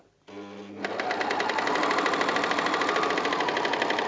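Bernina overlocker (serger) sewing a flatlock stitch along a folded fabric hem. It starts about half a second in, spins up within half a second and then runs at a fast, even stitching rhythm.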